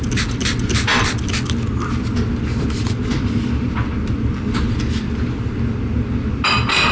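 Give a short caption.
A steady low machine hum runs throughout.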